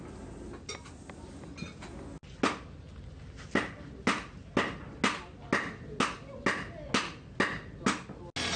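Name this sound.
hammer, angle grinder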